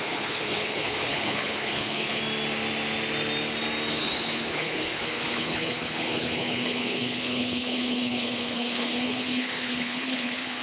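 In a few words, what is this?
diesel truck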